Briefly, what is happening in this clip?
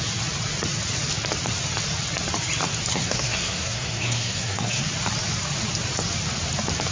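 Steady rain falling, with irregular sharp taps of single drops landing close by.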